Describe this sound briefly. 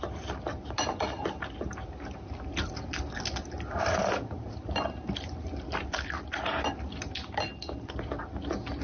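Close-up eating sounds: a woman chewing and slurping instant ramyeon noodles and broth, with a spoon and chopsticks clicking against the bowl and plate at irregular moments.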